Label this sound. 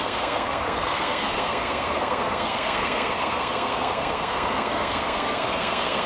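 fire hydrant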